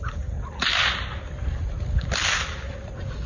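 A bull whip cracked twice, two sharp cracks about a second and a half apart.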